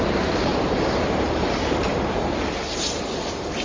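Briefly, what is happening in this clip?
Steady rushing outdoor noise.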